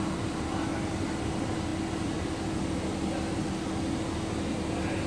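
Steady mechanical hum with a constant low drone, unchanging throughout.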